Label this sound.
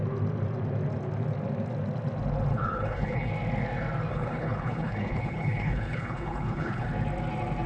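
soundscape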